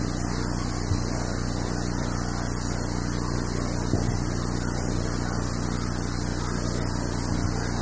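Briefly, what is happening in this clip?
Steady electrical hiss and mains hum from the recording microphone, with no other sound above it.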